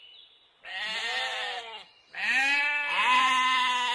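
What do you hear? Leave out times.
Sheep bleating over and over.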